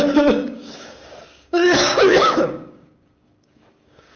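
A man coughs loudly twice, the second cough longer and coming almost two seconds in. He is reacting to the burn of extremely hot chili-dusted chips.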